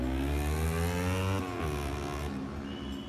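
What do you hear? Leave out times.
A motor vehicle's engine accelerating.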